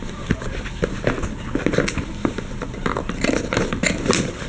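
Cardboard phone box being handled as a layer is lifted out of it: a scatter of small clicks, scrapes and rustles of card and paper.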